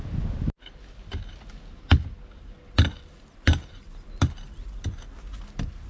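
Short-handled hand tool chopping into packed dirt: a string of sharp strikes, about one every 0.7 s, the loudest three between about 2 and 4 seconds in. Before that, wind noise and rustling leaves cut off abruptly under a second in.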